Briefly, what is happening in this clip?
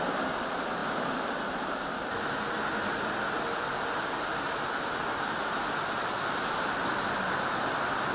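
Steady rushing and splashing of floodwater as vehicles drive through a flooded road underpass, under a low hum of traffic.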